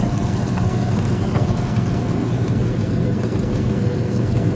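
Raw beef burger patties frying in hot oil in a frying pan: a steady sizzle with faint crackles, the meat freshly laid in and still raw on top.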